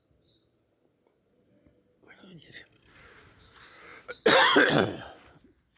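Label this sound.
cough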